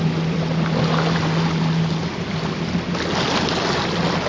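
Yamaha FX SVHO jet ski engine running with a steady hum over rushing, splashing water. The hum breaks up a little past two seconds in, and the water noise grows louder about three seconds in.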